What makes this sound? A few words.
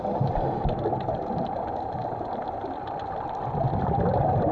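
diver bubbles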